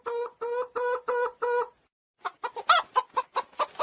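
Hen clucking in a run of steady-pitched notes, about three a second, then, after a short pause, a faster string of shorter clucks, about six a second.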